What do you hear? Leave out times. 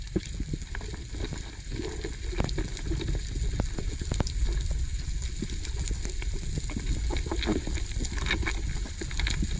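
Underwater water noise picked up by a diver's camera: a steady low rushing of water and bubbles with many scattered sharp clicks.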